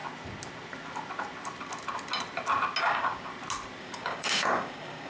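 A Phillips screwdriver driving a small screw into an airsoft VSR-10-type hop-up chamber, with the hands handling the parts: scattered light clicks and ticks of metal and plastic, and one louder clack about four and a half seconds in.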